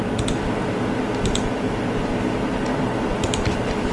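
A few faint, scattered clicks at the computer (a pair about half a second in, one at about a second and a half, another pair near the end) over a steady low background noise.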